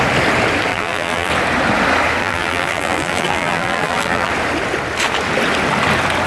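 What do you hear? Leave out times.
Small lake waves lapping and washing on a pebble shore, swelling now and then, with wind buffeting the microphone.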